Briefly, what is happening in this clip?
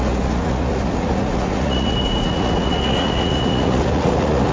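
Chicago 'L' Orange Line rapid-transit train running at speed, heard from inside the car: a steady rumble of wheels on rail and traction motors.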